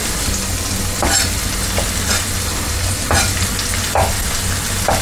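Spike cap mushrooms frying in a pan, a steady sizzle, with five short sharp taps about a second apart.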